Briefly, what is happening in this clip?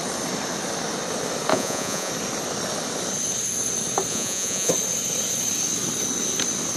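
Camp stove burner hissing steadily.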